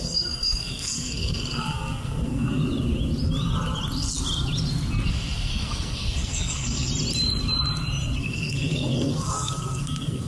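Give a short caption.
Wild birds calling.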